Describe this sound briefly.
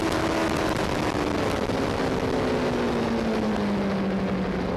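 Kawasaki ZX-10 superbike's inline-four engine at racing speed, heard onboard with wind rush, its note sliding slowly down and up as the bike slows and accelerates.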